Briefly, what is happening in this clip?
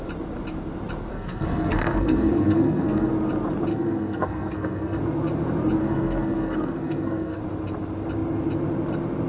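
Semi-truck's diesel engine running while driving, heard from inside the cab; its drone rises and falls several times.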